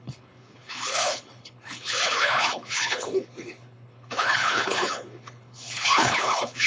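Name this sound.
jacket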